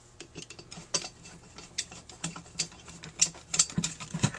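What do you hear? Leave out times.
Small metal clicks and taps of a screw being driven with a screwdriver into a Rochester 4GC carburetor, fastening the throttle body to the float bowl.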